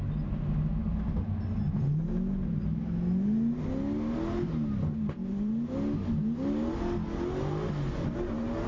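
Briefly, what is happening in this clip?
Turbocharged Toyota 1UZ-FE V8 in a Nissan 200SX drift car, heard from inside the cabin, revving up and falling back over and over as the throttle is worked on track.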